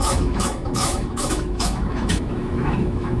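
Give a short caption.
Hand socket ratchet clicking in a run of short strokes while bolts are loosened on top of the engine.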